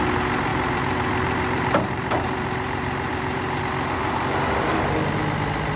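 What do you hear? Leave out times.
Scania 124G 420 hooklift truck's engine running steadily while the hydraulic hook arm swings out and up.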